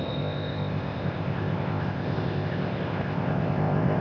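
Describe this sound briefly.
Diesel locomotives hauling a loaded coal train, a steady low engine drone that runs without a break.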